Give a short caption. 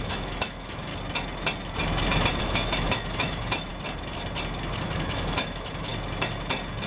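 Farmall Super H's four-cylinder engine idling steadily, with the hinged rain-cap flapper on the exhaust stack tapping rapidly and unevenly as the exhaust pulses lift it and let it fall.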